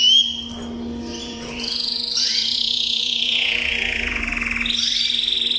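Canary singing: a sharp rising note at the start, then from about two seconds in a long rolling trill that slides down in pitch, turning near the end into a faster, level trill. A faint steady hum runs beneath it.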